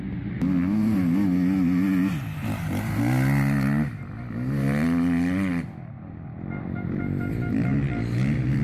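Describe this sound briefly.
Enduro motorcycle engines revving hard, their pitch rising and falling again and again as the riders accelerate and shift.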